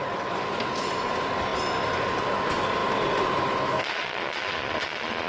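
Crowd noise in a large sports hall, a steady hubbub with a constant thin tone running under it. About three and a half seconds in, the crowd briefly gets louder in a short burst of noise.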